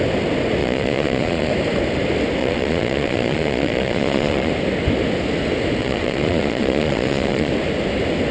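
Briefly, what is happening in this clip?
Steady rush of river water pouring over a low dam spillway and running through the shallows.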